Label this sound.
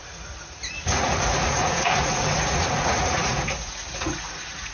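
running water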